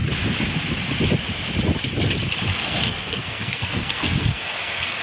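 Wind gusting across the microphone in irregular low rumbles that ease near the end, over the steady hiss and slosh of shallow seawater as a person wades through it knee-deep.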